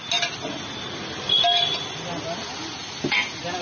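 A dosa cooking on a hot flat griddle: a steady sizzle, with a metal utensil scraping and clinking on the griddle. A loud ringing clink comes about one and a half seconds in and a sharper strike near the end.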